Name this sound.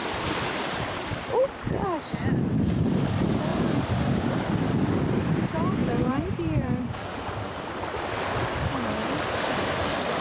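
ocean waves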